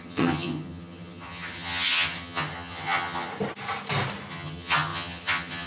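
Light knocks, clatters and rustling of items and containers being moved about on the shelves of an open fridge, a few separate handling sounds over a faint steady low hum.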